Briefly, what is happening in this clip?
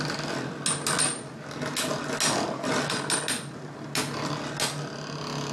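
Two Metal Fight Beyblades, Basalt Horogium 145WD and Killer Beafowl UW145EWD, spinning in a clear plastic stadium and clashing again and again.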